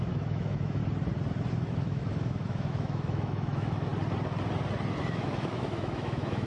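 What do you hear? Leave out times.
Wooden roller coaster trains rumbling over the track, a loud continuous rumble heard in several short clips joined by abrupt cuts.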